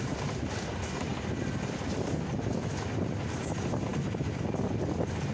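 Steady rumble of a bus on the move, heard from inside the cabin: engine and road noise with the body rattling. The front door stands open, so the noise of the road comes straight in.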